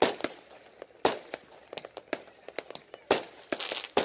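Fireworks and firecrackers going off over the water: an irregular string of sharp bangs, several loud ones among fainter pops, with a burst of crackling just before the end.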